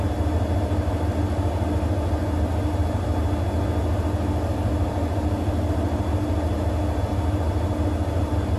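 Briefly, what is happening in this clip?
Siemens front-loading washing machine in its intermediate spin after the first rinse: the drum and motor spin at a constant speed, giving a steady low hum with a faint high whine over it.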